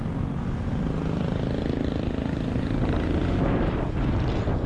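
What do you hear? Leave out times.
Wind buffeting the microphone of a camera mounted on a moving Honda ADV160 scooter, with the scooter's engine and the surrounding traffic running underneath.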